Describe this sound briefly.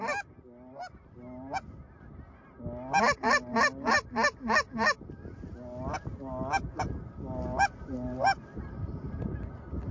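Geese honking in rapid, loud runs of honks and clucks, several bursts broken by short pauses.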